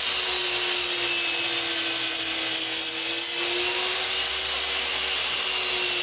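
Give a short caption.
Electric miter saw running and cutting through a thick walnut board: a steady saw whine over the hiss of the blade in the wood.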